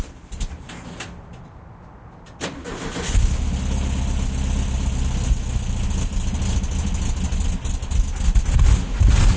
1970 VW Bug Engine Starting Sputtering
Using a Zoom H2n to record the sound of my 1970 VW Beetle as I started it.